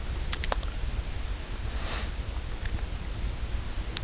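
Steady low electrical hum on the recording, with a few faint clicks about half a second in and a soft brief hiss about two seconds in.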